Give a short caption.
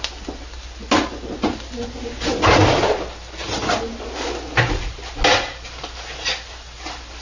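Dishes and utensils clinking and knocking in a kitchen: a run of separate clinks and knocks.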